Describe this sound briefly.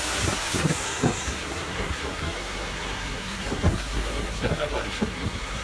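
Vehicle driving through heavy rain, a low steady rumble.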